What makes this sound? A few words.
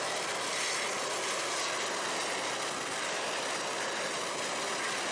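helicopter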